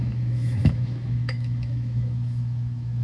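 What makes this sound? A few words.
ice mold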